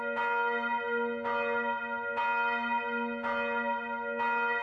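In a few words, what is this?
church bell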